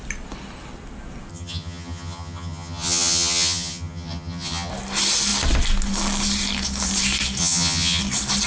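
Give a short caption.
Close-miked chewing and crunching of a mouthful of Big Mac roll with lettuce, avocado and tomato, wet crunches all through.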